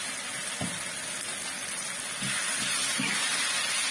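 Onions, tomatoes, chilli powder and turmeric sizzling in oil in a frying pan. About two and a half seconds in, a metal ladle starts stirring, knocking against the pan, and the sizzle gets louder.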